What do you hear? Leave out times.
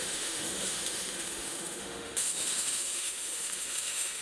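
Arc welding at the steel bucket edge.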